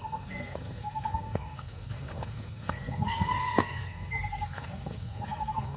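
Steady high-pitched drone of insects, with short pulsing chirps repeating about once a second and a brief, higher animal call about halfway through.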